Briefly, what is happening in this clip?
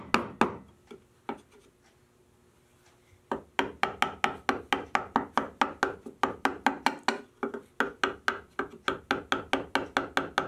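Mallet tapping a bench chisel to trim the walnut edge of a clamped box.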